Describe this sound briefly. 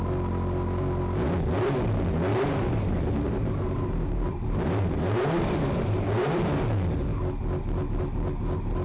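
Yamaha FZ6's 600 cc inline-four through a Leo Vince aftermarket exhaust, running in neutral.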